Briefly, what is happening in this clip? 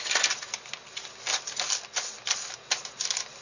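Small hard clicks and clatters of resin kit parts and a metal link chain tumbling out of a plastic bag onto a cutting mat.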